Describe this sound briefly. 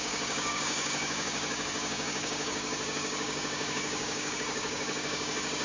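Sawmill band saw running with a steady machine hum.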